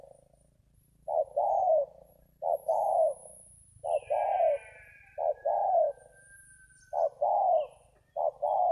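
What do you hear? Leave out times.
Spotted dove (tekukur) cooing.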